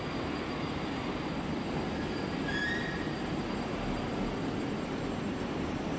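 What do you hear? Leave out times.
Moscow Metro train running along the station.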